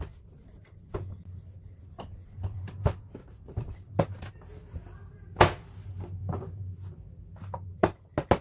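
Wooden rolling pin rolling out dough on a stone countertop: irregular knocks and taps as the pin is pushed, lifted and set down, the loudest about halfway through and a quick cluster near the end.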